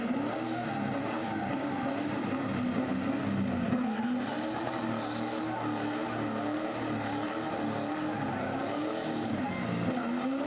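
A Chevrolet Silverado dually pickup and a semi truck pulling against each other at full throttle. Their diesel engines are running hard at high revs, the pitch rising and falling over and over, while the dually's rear tires spin and skid on the asphalt.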